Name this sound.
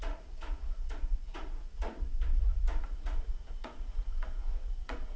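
spoon on pot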